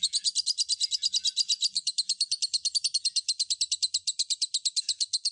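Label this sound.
lovebird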